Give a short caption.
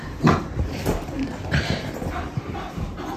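Bull-terrier-type dog making short, irregular excited sounds as it jumps up on a person and climbs about on a bed.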